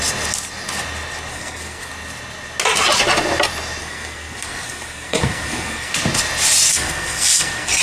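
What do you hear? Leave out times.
Small screwdriver and hands working on the plastic base of a Dell Inspiron 1750 laptop: irregular clicks, scrapes and rattles of the tool and screws in clusters, over a steady low hum.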